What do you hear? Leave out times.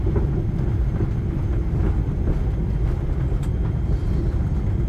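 Steady low rumble inside the cabin of a Boeing 777-300ER, from its GE90 engines and the airframe, as it rolls along the runway and taxis after landing.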